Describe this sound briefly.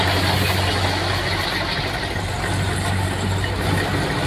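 Kubota rice combine harvester running steadily as it cuts rice in the paddy: a constant low engine hum with machinery noise over it.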